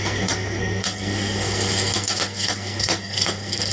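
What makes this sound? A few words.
welding arc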